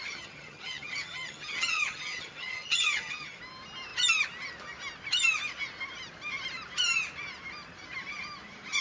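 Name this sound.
birds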